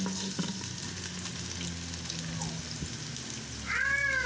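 Sliced onions and garlic frying in hot oil in a pressure cooker's inner pot, a steady sizzle with a few faint clicks. Near the end a child's voice calls out briefly.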